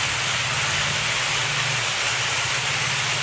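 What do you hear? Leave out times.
Steady rain falling, a continuous hiss whose tone changes abruptly several times.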